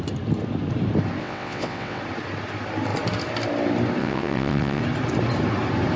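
Light metallic clinks and rattles of a steel gear being seated and clamped in a lathe's four-jaw chuck, over a steady workshop hum. Near the end a louder thump is followed by a steady low hum, as of the lathe motor starting.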